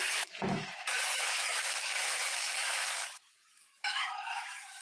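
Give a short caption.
Oil and dosa batter sizzling on a hot tawa in three separate spells.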